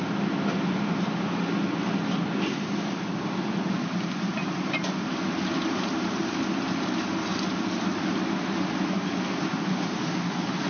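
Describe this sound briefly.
Steady, loud mechanical rumble of a restaurant kitchen's machinery, with a few faint clicks from scissors and a cleaver working a ridged gourd on a wooden board.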